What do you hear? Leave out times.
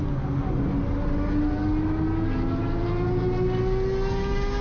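Racing engines at high revs heard from inside a BMW M3's cabin on track: the M3's V8 and the decat, JCR-exhausted Porsche 991 GT3 RS flat-six just ahead.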